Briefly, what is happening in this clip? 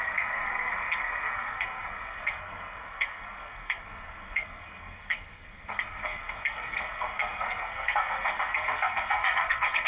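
Class 26 diesel start-up sound from a model locomotive's DCC sound decoder, played through its small speaker.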